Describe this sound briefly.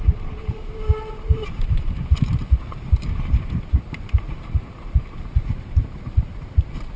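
Mountain bike jolting over roots and rocks on a dirt trail: a dense, irregular run of low knocks and rattles from the bike and the handlebar camera mount.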